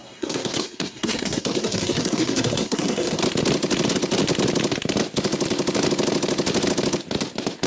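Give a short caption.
Loud automatic gunfire.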